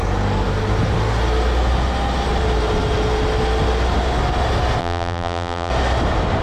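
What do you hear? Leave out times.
Road noise heard from beneath a moving truck: steady tyre roar on the pavement and air rushing past the underbody, with drivetrain hum underneath.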